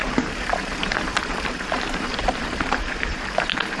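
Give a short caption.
Electric mountain bike ridden over a rough trail: tyres crunching on gravel and stones under a steady rumble, with many sharp rattles and knocks from the bike.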